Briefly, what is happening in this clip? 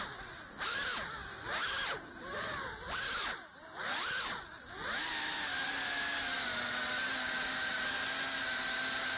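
FPV quadcopter's brushless motors and propellers whining at close range.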